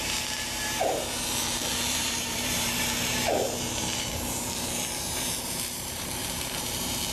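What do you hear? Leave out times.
TIG welding arc on a steering wheel's spokes: a steady buzzing hiss that runs without a break.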